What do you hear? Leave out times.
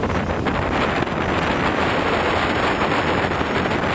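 Wind rushing over the microphone of a camera on a moving touring motorcycle, over the motorcycle's engine running at road speed.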